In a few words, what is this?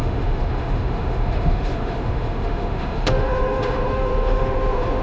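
car horn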